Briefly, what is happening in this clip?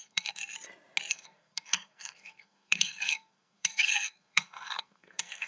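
Stirring and scraping a utensil through glue in a container to mix in acrylic paint for slime.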